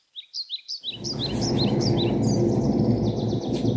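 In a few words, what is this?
birds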